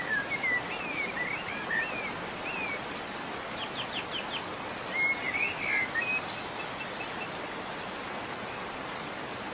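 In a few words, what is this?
bird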